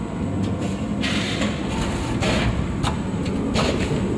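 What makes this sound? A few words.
packaging machine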